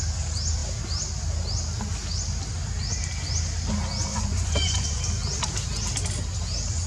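A short, high, rising chirp repeated about twice a second, from a small animal calling in the surrounding forest, over a low steady rumble.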